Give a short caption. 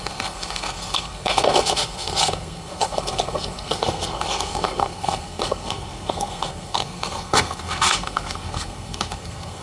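Cardboard phone box and its plastic packaging being handled.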